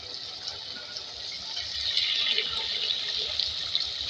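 Spinach and potatoes sizzling and bubbling in a pot over the heat, a steady crackling hiss that grows louder about two seconds in.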